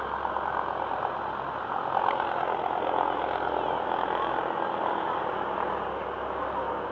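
Steady rushing noise on board a tour boat: the boat's engine hum with water and wind, and faint passengers' voices underneath.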